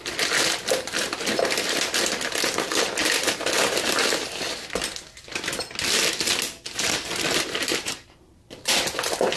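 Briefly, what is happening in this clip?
Plastic shipping bag and metallic bubble mailer crinkling and rustling in irregular bursts as they are handled and opened.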